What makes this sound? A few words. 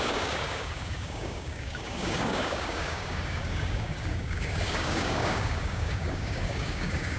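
sea waves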